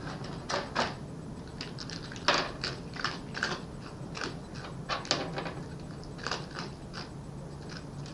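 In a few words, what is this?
fox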